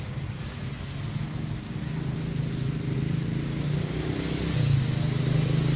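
A motor vehicle engine running steadily with a low drone. It grows louder over a few seconds, then drops back shortly before the end.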